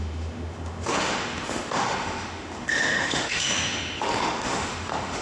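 Tennis ball struck by rackets and bouncing on an indoor hard court during a rally: a series of sharp pops, each with a short echo in the hall, starting about a second in.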